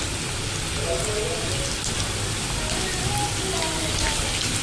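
Hot oil in a kadhai sizzling faintly and steadily, with fine crackling, around cornflake-coated chicken rolls deep-frying.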